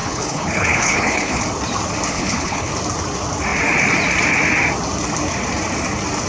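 Steady rushing of a flowing stream. A higher hiss swells over it for about a second three times, loudest about three and a half seconds in, with a few faint short chirps above.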